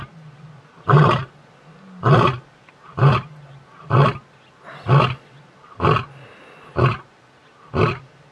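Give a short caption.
A male lion's territorial roaring bout, meant to keep rival males away.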